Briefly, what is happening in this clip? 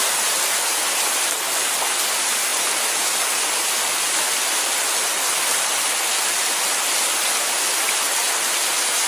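Steady rainfall: an even, unbroken hiss of rain with no thunder.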